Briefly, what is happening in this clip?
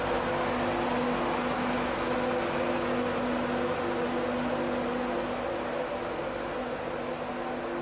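Class 91 electric locomotive and its train at close range.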